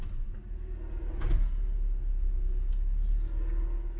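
Citroën DS heard from inside the cabin while driving slowly: a steady, loud, low engine and road rumble.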